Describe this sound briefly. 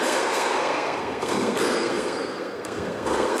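A squash rally.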